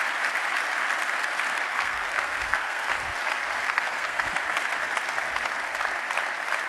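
A large audience applauding, a steady even clapping.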